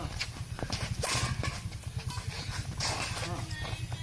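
Badminton racket striking a shuttlecock in a rally: one sharp crack about a second in, with a few lighter hits and footsteps on grass around it. A steady low hum sits underneath, with faint voices in the background.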